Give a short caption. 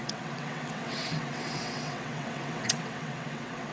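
A glass of soda being sipped and set back down: a few sharp light clicks.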